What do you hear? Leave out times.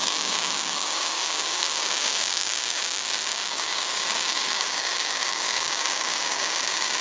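MIG/MAG welding arc burning on steel pipe: a continuous, even noise with no breaks.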